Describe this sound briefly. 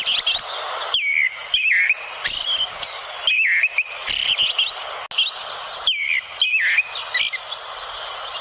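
Eyebrowed thrush (anis kuning) singing.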